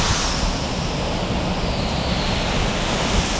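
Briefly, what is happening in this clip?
Tropical-storm wind gusting with rain, the wind buffeting the microphone as a steady low rumble.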